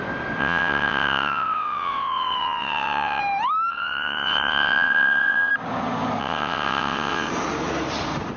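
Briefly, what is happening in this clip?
Fire truck siren wailing: the tone climbs, falls slowly.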